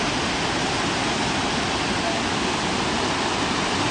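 Flowing river water, a steady, even rush.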